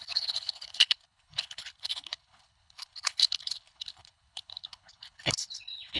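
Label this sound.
fish scaling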